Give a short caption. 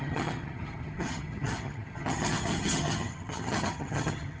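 A Norfolk Southern freight train of boxcars, tank cars and covered hoppers rolling past close up, its steel wheels rumbling on the rails with several brief high-pitched wheel squeals.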